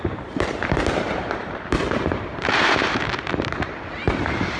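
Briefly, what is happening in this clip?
Fireworks going off: a dense, irregular run of sharp bangs and pops, with bursts of crackling every so often.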